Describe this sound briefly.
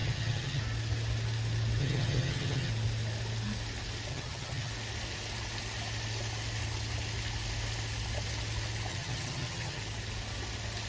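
Steady rush of running water in a pool.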